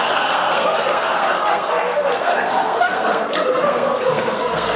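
A small audience laughing together, a steady mass of many overlapping voices.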